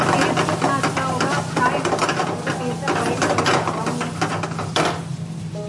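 A steel ladle stirring and scraping through sizzling dal makhani in a hot pan over a gas flame, with many quick scrapes and knocks against the pan. About five seconds in there is one sharp knock, and the stirring stops, leaving a quieter simmer over a steady low hum.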